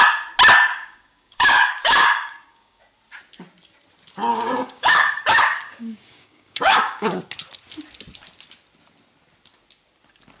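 Young dachshund puppy barking: sharp, loud barks in quick pairs, about eight in all, with a longer growling bark leading into the third pair.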